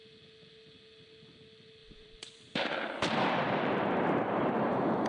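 Demolition charge detonating downrange: two sharp cracks half a second apart, a little under three seconds in, followed by a long rumbling roar that slowly fades.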